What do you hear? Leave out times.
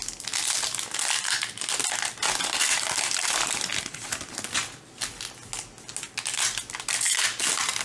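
Hands tearing open foil trading-card pack wrappers and handling a cardboard card box, with irregular crinkling and rustling throughout.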